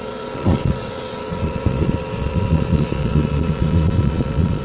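Electric tattoo machine running with a steady hum while shading skin, over an irregular low rumbling that stops near the end.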